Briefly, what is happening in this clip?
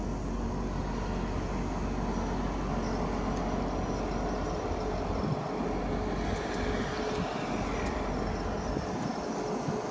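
Steady distant rumble of engines, with a few faint clicks.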